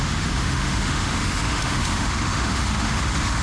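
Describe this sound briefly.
Steady rumble of road traffic.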